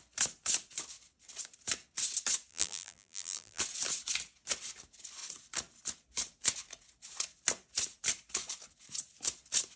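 Lumina Tarot deck being shuffled by hand: a run of crisp card slaps and clicks, about three a second.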